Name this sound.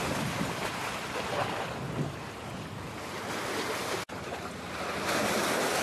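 sea waves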